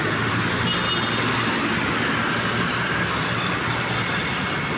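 Steady road traffic noise from vehicles passing on a busy city street, a low engine hum under tyre noise.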